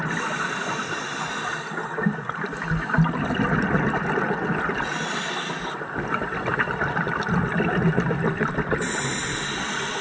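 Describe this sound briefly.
Scuba diver breathing through a regulator underwater.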